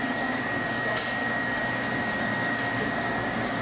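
Steady kitchen background noise: an even machine-like hum and hiss with a thin, steady high whine over it, and a light click about a second in.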